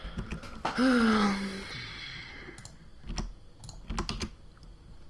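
Computer keyboard keys and mouse clicks tapping irregularly as modelling shortcuts are entered. About half a second in, a short vocal hum falls in pitch and is the loudest sound.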